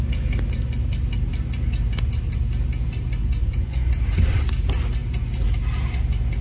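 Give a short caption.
A 1950s/60s F.W. Elliott striking bracket clock ticking fast and evenly, with a few faint knocks.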